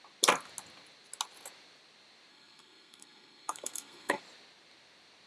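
Scattered light clicks and metallic clinks of a screwdriver and small computer parts being picked up and handled, with a sharper click a little under half a second in and a quick cluster of clinks around three and a half seconds in.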